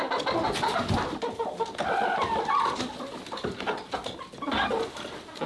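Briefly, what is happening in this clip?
Chickens clucking and murmuring as they settle on their roost, with a few sharp knocks among the calls.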